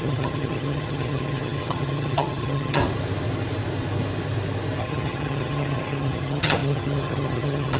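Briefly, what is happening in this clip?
Steady low mechanical hum, like a kitchen exhaust fan or appliance motor, with about six scattered clicks and knocks of utensils and peeled boiled eggs against a metal wok as the stew is stirred.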